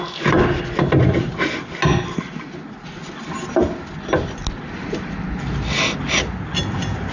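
Scattered light knocks and clinks with some rubbing as a metal drive pulley is handled, slid onto the engine shaft and its rubber belt worked into the groove.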